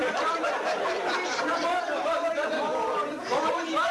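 Indistinct speech: several voices talking over one another, with no single clear line.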